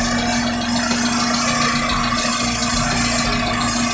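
Daihatsu Taruna EFI engine idling steadily while its idle speed is being turned down toward about 800 rpm at the throttle body's idle adjusting screw.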